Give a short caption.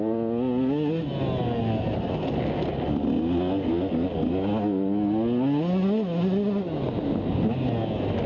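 KTM 125 EXC two-stroke single-cylinder engine ridden hard, revving up and dropping back again and again as the rider accelerates, shifts and brakes around a tight track.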